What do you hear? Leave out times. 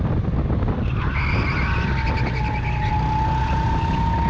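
Rental kart engine running under load, heard from the onboard camera with wind rumbling on the microphone; its pitch rises and falls with speed.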